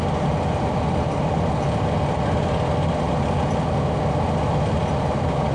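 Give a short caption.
Caterpillar C9 ACERT diesel engine of a 2004 Neoplan AN459 articulated bus, heard from on board. It runs steadily.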